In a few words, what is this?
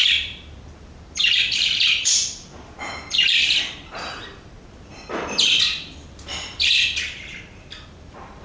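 budgerigar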